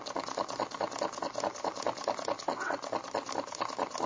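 Wooden stick stirring fibreglass resin and hardener in a plastic cup, scraping and knocking against the cup's sides in a fast, even rhythm of about seven strokes a second.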